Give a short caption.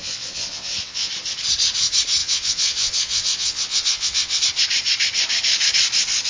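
Dry hand sanding with 220-grit sandpaper backed by a folded Scotch-Brite pad on the primed steel grill, in quick, steady back-and-forth strokes. This is the first sanding of the cured primer, levelling out its orange peel.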